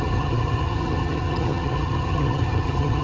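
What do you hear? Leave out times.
Cabin noise of a Boeing 737-800 taxiing, heard inside the cabin over the wing: a steady low rumble with a steady whine from its CFM56-7B engines at low thrust.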